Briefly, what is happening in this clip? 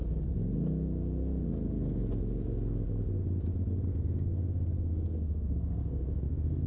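Polaris RZR side-by-side's engine running at low speed, its pitch rising and falling over and over as the throttle is worked while crawling down a rough, muddy trail. Heard from the driver's seat, with a low rumble underneath.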